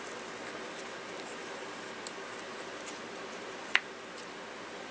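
Small cardboard-and-paper miniature handled in the fingers, with a few faint ticks and one sharp click about four seconds in as the thumb presses on its top, over a steady low hiss.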